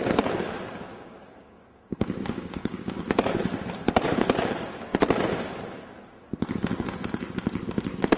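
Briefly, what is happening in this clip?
Brothers Open Fire II 42-shot fan barrage firing.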